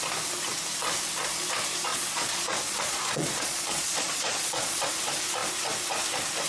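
Chef's knife chopping peanuts on a wooden cutting board: quick, even knocks, about four a second, starting about half a second in. Under them, the steady sizzle of mackerel fillets frying in a pan.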